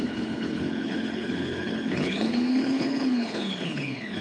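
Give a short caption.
Electric food processor motor switching on abruptly and running as it blends chocolate cake batter; its whine sinks and climbs back several times.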